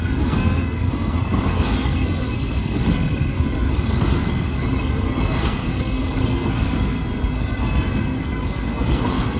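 Intermodal freight train rolling past close by: the loud, steady rumble and rattle of the cars' wheels on the rails.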